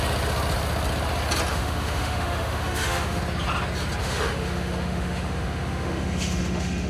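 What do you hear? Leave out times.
Farm tractor engine running steadily, hauling a hay-ride wagon.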